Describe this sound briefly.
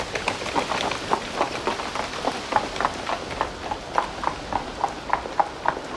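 Horse-drawn carriage on the move.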